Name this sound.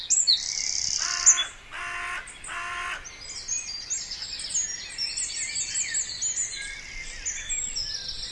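bird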